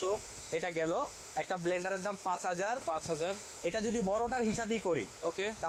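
Speech: a person talking steadily throughout, with no other sound standing out.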